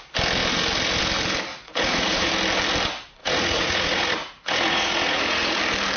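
Cordless impact wrench hammering on a bolt of a truck's rusty number-plate bracket, in four long bursts of a second or more with short breaks between.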